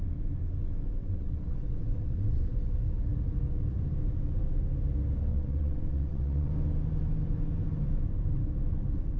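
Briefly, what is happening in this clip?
Inside a Mercedes-Benz Sprinter van's cab while driving: a steady, deep rumble of engine and tyre noise at road speed.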